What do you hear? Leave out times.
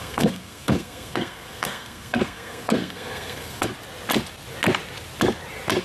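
Hatchet chopping the narrow end of a wooden stave to sharpen it into a point.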